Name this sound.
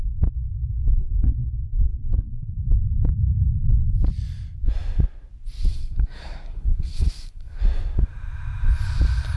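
pulse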